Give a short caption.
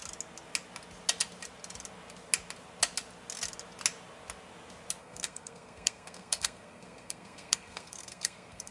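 Hand torque wrench ratcheting and clicking on the cam cap bolts of a Kawasaki 12F jet ski engine, torquing them to 106 inch-pounds. Sharp irregular clicks and short ratchet rasps come throughout over a low steady hum.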